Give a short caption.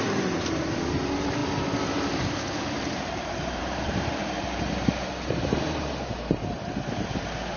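Mitsubishi Pajero 2 engine revving up and down as the SUV churns through deep mud, wheels spinning.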